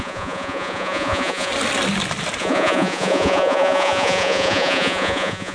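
Pro Boat Blackjack 24 RC catamaran's electric motor whining steadily as the boat runs past at speed, loudest about two and a half seconds in, with water splashing from its wake.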